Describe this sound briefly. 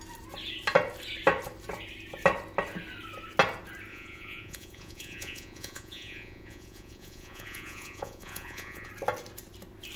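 A silicone pastry brush dabbing and scrubbing oil around the inside of a non-stick metal cake mold, with soft wet brushing and scattered sharp taps of the brush against the mold.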